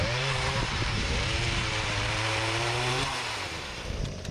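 Gas-powered pole saw revving up and cutting through a tree branch during pruning. The engine pitch dips briefly about a second in, climbs again and holds, then falls away a little after three seconds as the throttle is let off.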